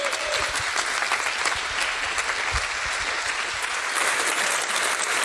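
Audience applauding steadily, a dense even patter of many people clapping.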